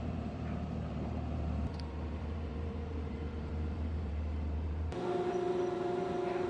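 Mobile boat hoist (travel lift) running as it drives in over a catamaran: a steady low engine rumble. About four and a half seconds in it changes abruptly to a steadier whine of several held tones.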